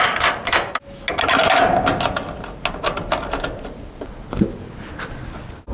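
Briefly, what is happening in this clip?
Handling knocks and metallic clinks from steel fittings on a steel deck.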